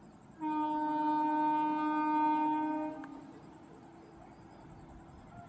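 Horn of an approaching Indian Railways electric locomotive: one loud, steady blast of about three seconds starting about half a second in. A faint steady tone carries on after it.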